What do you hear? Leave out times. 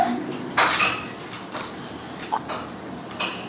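A Pomeranian puppy's claws clicking and scrabbling on a parquet floor as it runs, spins and pounces. The sound comes as irregular sharp clicks in short clusters.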